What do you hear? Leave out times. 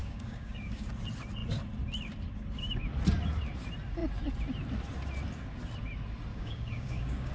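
Steady low rumble of wind on the microphone, with short high chirps over it now and then.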